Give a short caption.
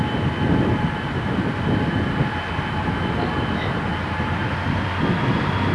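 Diesel-electric freight locomotives, a BL class leading, approaching with their engines running.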